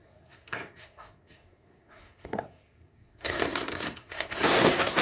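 A few soft knocks and taps, then about three seconds in, loud continuous crinkling and rustling as a sheet of sponge cake is handled and laid on.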